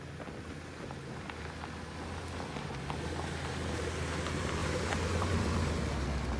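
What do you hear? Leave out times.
Subaru Outback with a rooftop tent driving past on a rocky dirt road.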